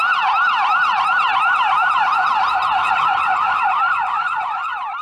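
Ambulance siren wailing in a fast yelp, several rising-and-falling sweeps a second, fading out near the end.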